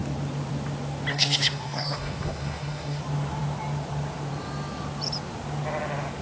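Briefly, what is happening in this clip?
Farmyard ambience.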